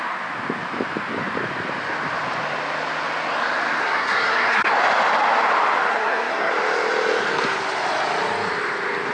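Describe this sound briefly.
Road traffic: cars moving round a roundabout, a steady noise of engines and tyres.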